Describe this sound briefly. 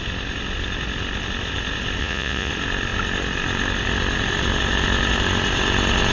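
Kubota B2650 compact diesel tractor with a front-mount snowblower running and throwing snow.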